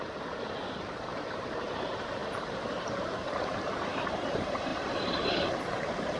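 Shallow stream rushing over rocks, a steady rush that grows slowly louder.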